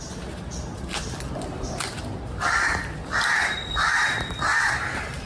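An animal calls four times in quick succession, short calls about two-thirds of a second apart.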